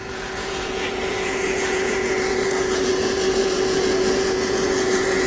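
Royal Enfield Classic 350 single-cylinder motorcycle under way, its steady engine note mixed with rushing wind noise, slowly growing louder as the bike gathers speed.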